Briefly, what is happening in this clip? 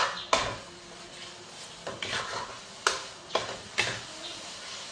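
Kitchen clatter of utensils on cookware.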